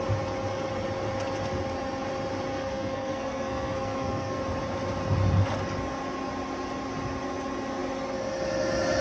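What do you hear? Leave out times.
1995 Mazak Quick Turn 18N CNC lathe spindle running at speed with a steady whine.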